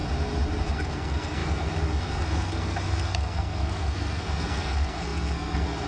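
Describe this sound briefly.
Steady rumble of road and wind noise inside a moving vehicle.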